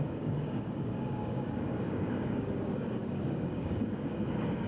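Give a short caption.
Brussels metro Boa train pulling into an underground station.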